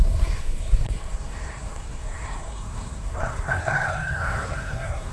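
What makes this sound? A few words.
rooster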